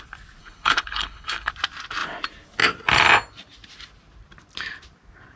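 Small metal hand tools clinking and scraping as they are picked up and handled, with one louder metal clatter about two and a half seconds in that rings briefly.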